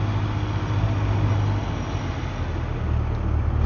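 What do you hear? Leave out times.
Truck-mounted crane's engine running steadily, its pitch stepping up and down several times as the hydraulic crane is worked to lift the transformer.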